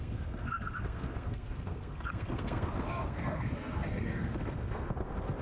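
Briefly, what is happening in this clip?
Car being driven hard in a dirt-track race, engine working under load with heavy wind buffeting on a camera held out the driver's window and tyres on loose dirt.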